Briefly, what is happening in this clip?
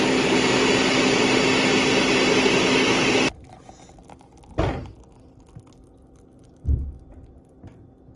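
Countertop blender blending fruit and water into a smoothie.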